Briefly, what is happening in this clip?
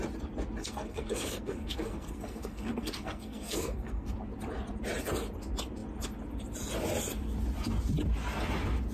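Close-miked chewing and mouth sounds of a person eating rice and vegetables by hand.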